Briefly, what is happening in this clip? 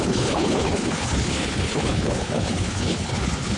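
Ocean surf breaking on a sandy beach, a continuous wash of waves that swells louder a few times as breakers come in, with wind buffeting the microphone.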